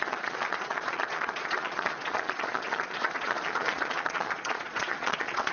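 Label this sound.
applause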